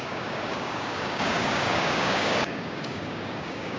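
Steady rushing noise of wind and ocean surf on an exposed coastal cliff. About one and a half seconds in, it turns louder for a little over a second, then drops back suddenly.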